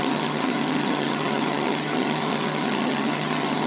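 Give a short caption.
Laser engraving machine running as it engraves: a steady whir with a few held humming tones in it.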